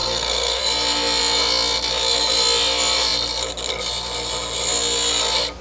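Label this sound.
bench grinder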